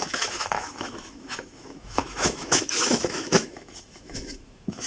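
Cardboard boxes scraping, rubbing and knocking against each other as smaller boxes are drawn out of a cardboard shipping box: an irregular run of short scrapes and taps.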